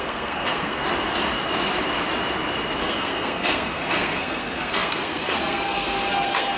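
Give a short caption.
New York City subway trains on an elevated line.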